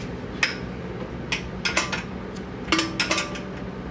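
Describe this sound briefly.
Metal hand tools clinking and tapping against a Predator 212 engine as a wrench works its fittings: scattered sharp metallic clicks, some in quick clusters, over a low steady hum.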